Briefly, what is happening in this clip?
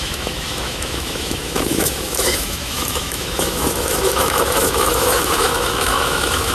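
Axial SCX10.3 RC rock crawler's small electric motor and gearbox whirring as it climbs over rocks, with scattered sharp knocks and scrapes of tires and chassis on stone.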